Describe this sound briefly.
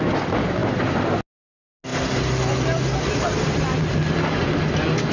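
Riding aboard a San Francisco cable car: a steady, loud rumble and clatter of the moving car and street traffic, with passengers' voices in the background.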